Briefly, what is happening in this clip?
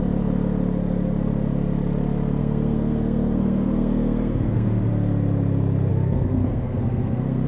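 Benelli TRK 702 X's parallel-twin engine heard on board while riding.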